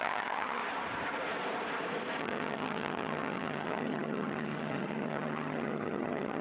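Jet noise from four Sukhoi Su-27 fighters flying over in close formation, their twin AL-31F turbofans making a steady rushing sound that sinks lower in pitch as they pass.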